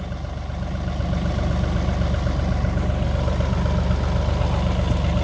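John Deere compact tractor's diesel engine idling steadily, a little louder from about half a second in.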